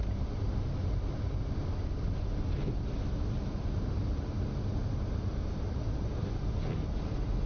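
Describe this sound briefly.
Steady low rumble of a car driving on snowy roads, heard inside the cabin.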